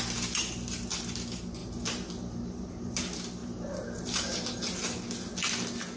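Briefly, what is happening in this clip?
A person eating a hot, freshly cooked shrimp by hand, with small scattered mouth and handling clicks as she bites and chews.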